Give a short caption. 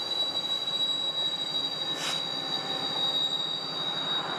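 A long string of loaded tank cars rolls around a tight curve, the wheel flanges giving a steady high-pitched squeal over the rolling rumble of the wheels.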